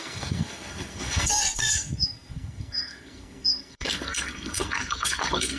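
Border collie eating wet food from a steel dog bowl: rapid licking and smacking clicks that start suddenly about four seconds in. Before that, birds chirp: two loud chirps near the middle, then faint high peeps.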